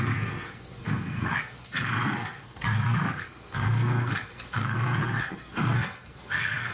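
West Highland White Terriers growling in play while tugging a rope toy: about eight rough growls in a row, roughly one a second.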